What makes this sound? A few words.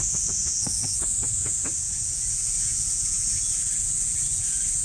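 footsteps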